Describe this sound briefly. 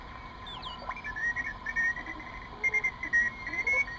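Loudspeaker audio from a one-tube regenerative receiver oscillating on the 80 m band: heterodyne whistles slide in pitch as the tuning dial turns, over a steady whistle.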